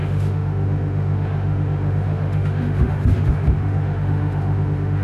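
A steady low hum runs throughout. A little past halfway, a few soft low thumps come as a kitchen knife presses down through the chewy layered tapioca cake onto the plastic-covered table.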